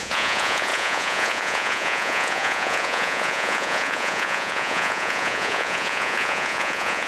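Audience applauding: many hands clapping in a dense, even patter that breaks out suddenly just after the start and holds steady throughout.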